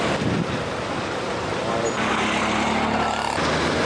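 Street sound of trucks and road traffic, a steady rushing noise with faint voices in the background. It gets louder a little past one and a half seconds in, with a low engine hum.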